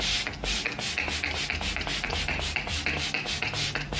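Maybelline Lasting Fix setting spray pump bottle misting the face: short hissing sprays in quick succession, about four a second.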